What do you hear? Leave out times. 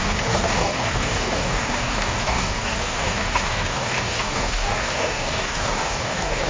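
Shallow rocky stream running over and between stones: a steady trickle.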